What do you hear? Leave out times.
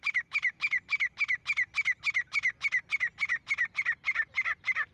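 Grey francolins calling as a pair.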